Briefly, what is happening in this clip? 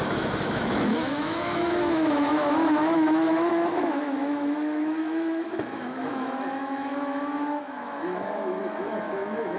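Two drag-racing cars at full throttle down a quarter-mile strip: loud engines running hard, the engine note dipping and climbing again several times as they pull away.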